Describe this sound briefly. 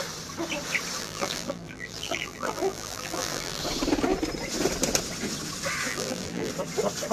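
A plastic bag rustling as pearl millet is poured from it into a steel bowl, with chickens clucking in the background.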